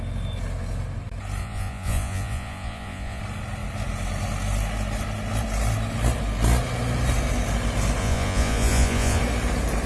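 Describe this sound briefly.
Mahindra tractor diesel engines running under heavy load, working to drag a stuck, sugarcane-laden trailer rig out of soft ground. The engine sound shifts in level as the pull goes on.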